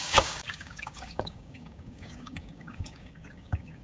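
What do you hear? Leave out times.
A run of sharp knocks and clinks from a knife chopping scallions on a wooden cutting board and a spoon stirring thin bánh xèo batter in a stainless steel bowl.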